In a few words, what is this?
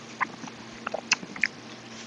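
chewing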